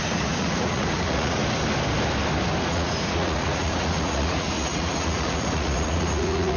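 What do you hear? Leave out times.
Union Pacific autorack freight train passing close by: a steady loud rumble and rattle of the rail cars rolling over the track.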